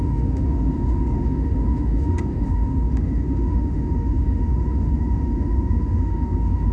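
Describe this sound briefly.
Airbus A320neo turbofan engine heard from inside the cabin during the takeoff roll.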